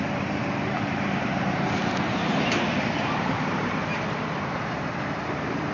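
Miniature park train running, a steady rumble of the train and its wheels on the narrow-gauge track heard from an open passenger car. About five and a half seconds in there is a brief high-pitched sound.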